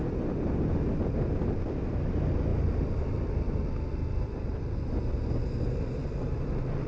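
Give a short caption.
Motorcycle engine running at a steady pace under way, with heavy wind and road rush over it.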